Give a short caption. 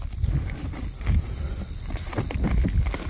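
Rustling and crackling of grass stems and soil as weeds are pulled by hand from a fabric grow bag, over a steady low rumble.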